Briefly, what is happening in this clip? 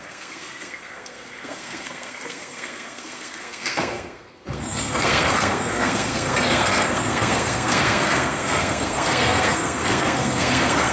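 ULMA Galaxy stretch-film tray wrapping machine running: a loud, steady mechanical clatter of repeated sharp clacks over a low drone, with a thin high whine.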